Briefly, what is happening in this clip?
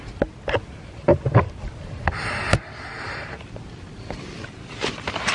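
Handling noise from a handheld camera being moved about.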